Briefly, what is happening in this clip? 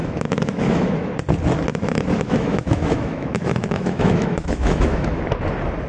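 Daytime fireworks display.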